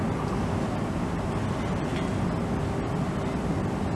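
Steady outdoor background rumble, heaviest in the low range, with a faint steady hum running through it.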